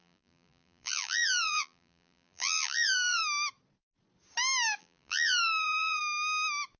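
A golden retriever puppy giving a series of high-pitched whining cries, each rising and then sliding down in pitch, the last one held longest.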